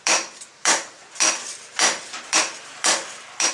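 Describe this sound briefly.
Hand hammer striking red-hot steel rebar on an anvil while forging a cleaver blade.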